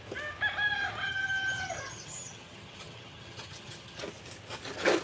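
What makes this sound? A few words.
rooster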